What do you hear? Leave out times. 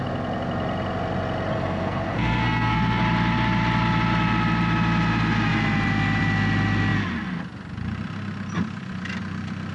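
Schiltrac mountain transporter's engine running steadily as it drives across a steep slope.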